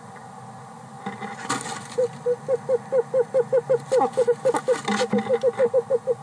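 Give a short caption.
Male eastern screech-owl giving his trill.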